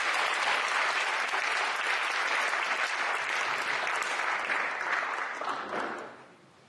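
Audience applauding, a steady clapping that dies away about six seconds in.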